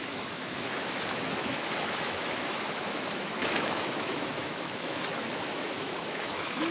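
Surf washing and churning among shoreline rocks, a steady rush of white water, with a short voice and a sharp knock near the end.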